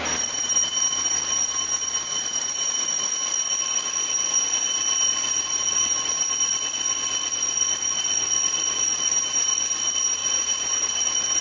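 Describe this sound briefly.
Altar bells rung continuously while the host is elevated at the consecration.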